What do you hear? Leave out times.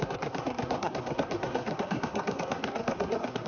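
Brother Innov-is F480 embroidery machine stitching a light-density design, the needle running in a fast, steady rhythm.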